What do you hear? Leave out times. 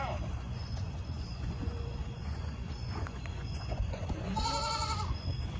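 Goats bleating.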